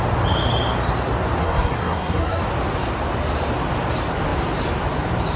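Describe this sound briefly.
Steady outdoor garden background noise.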